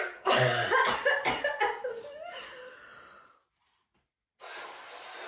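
A woman coughs and laughs for about three seconds. After a short pause she blows one long, steady breath into a latex balloon to inflate it.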